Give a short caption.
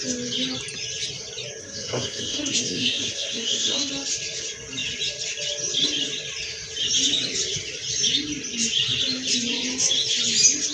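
Many small birds chirping continuously in a busy chorus, with a steady faint hum underneath.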